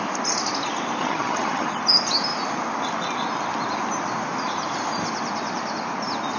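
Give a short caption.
Songbirds chirping in short, scattered phrases over a steady outdoor hiss.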